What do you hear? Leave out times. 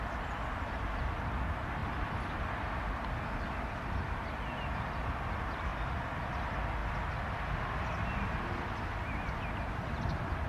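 Steady outdoor background rumble and hiss, with a few faint high chirps and scattered light ticks.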